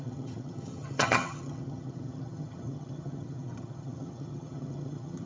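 A short metallic clink and rattle of the mount's metal bracket and tripod-head parts being handled, a little over half a second in, over a steady hum.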